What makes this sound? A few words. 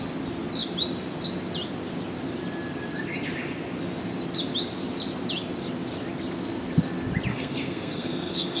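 bird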